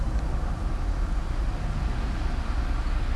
all the mornings of the ... - jan 24 2013 thu
24 January 2013, 08:24